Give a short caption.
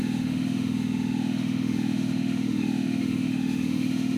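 A 1993 Toyota Corolla's four-cylinder engine, fitted with an aftermarket full exhaust (tubular header and titanium muffler), idling steadily and evenly with no revving.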